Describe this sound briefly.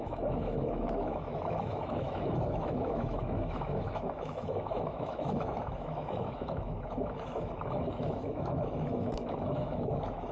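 Seawater splashing and gurgling close against the hull of a Stealth 457 fishing ski and around its paddle as it is paddled downwind over open sea, a steady wash that rises and falls.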